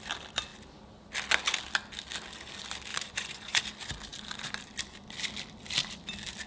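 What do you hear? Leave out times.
Clear plastic wrap crinkling as fingers press and smooth it into a square ceramic dish to line it. The crackling is irregular and comes in spells.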